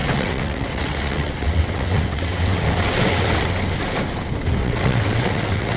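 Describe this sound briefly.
Rain pattering on a car with a low hum underneath, heard inside the car while the squelched airband receiver stays silent between transmissions.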